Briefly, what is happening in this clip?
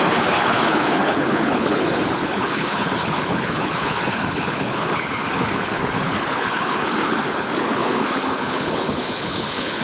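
ChS4 electric locomotive and its service train rolling past on the rails.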